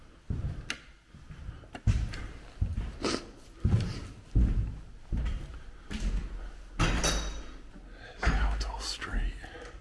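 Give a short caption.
Footsteps on wooden stairs and floors at a walking pace.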